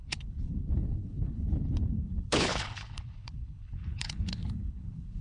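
A single shot from a Remington 700 5R rifle in .308, fired about two and a half seconds in, with a short echo after it. Strong wind rumbles on the microphone throughout.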